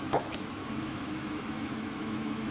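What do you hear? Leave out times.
Restaurant background noise: a steady hum with a few brief clatters.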